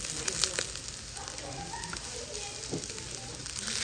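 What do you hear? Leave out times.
Skewered chicken sizzling over glowing charcoal in a shichirin clay grill, a steady hiss with fat crackling and popping now and then.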